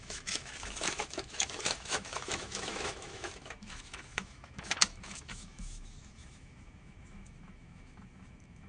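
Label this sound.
paper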